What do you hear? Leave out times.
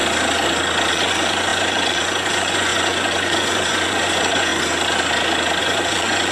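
Borewell drilling rig running steadily under load, its engine and drilling noise mixed with the rush of water and slurry blown up out of the bore: the bore has struck water, a flow the uploader puts at three inches.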